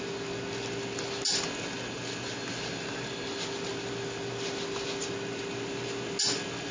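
Xylotrupes florensis rhinoceros beetle stridulating twice, about one and a half seconds in and again five seconds later. Each sound is sharp and high-pitched and fades within a fraction of a second, over a faint steady hum.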